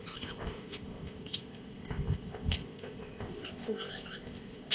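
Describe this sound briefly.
Budgerigars chirping and chattering.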